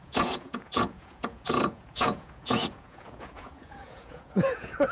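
Milwaukee Fuel cordless driver sinking screws into a wooden crate in short trigger bursts, about five in quick succession.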